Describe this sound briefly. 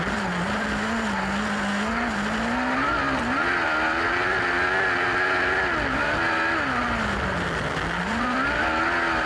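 Kawasaki ZX-12R inline-four motorcycle engine in a kartcross buggy, heard onboard, revving up and down repeatedly as the buggy is driven hard on dirt.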